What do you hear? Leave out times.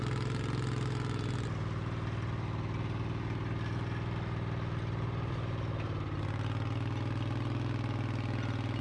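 International Harvester Cub Cadet garden tractor engine running steadily under load while pulling a single-bottom moldboard plow through sod.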